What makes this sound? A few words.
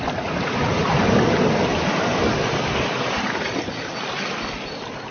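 ocean waves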